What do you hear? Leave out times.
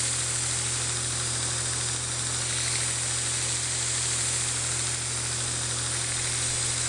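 Grizzly belt grinder running steadily, its motor humming under an even hiss, while a steel broadhead is ground against its worn-out 220-grit belt to raise a burr on the edge.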